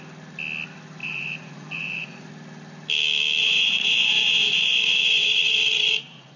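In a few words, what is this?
motorcycle horn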